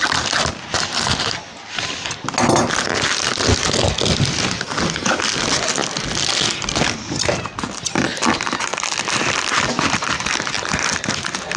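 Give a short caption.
A plastic mailer bag crinkling and rustling in a continuous run of crackles as it is handled and opened.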